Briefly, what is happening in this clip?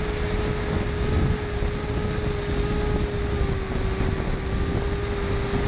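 Onboard sound of an FPV model airplane in flight: wind rushing over the microphone, with the whine of its motor and propeller.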